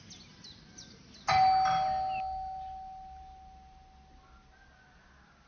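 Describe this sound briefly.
Birds chirping in quick, falling high notes.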